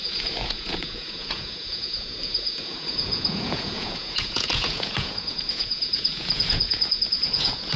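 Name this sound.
insects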